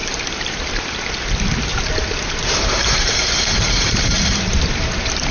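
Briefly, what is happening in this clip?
Gusty wind rumbling on the microphone.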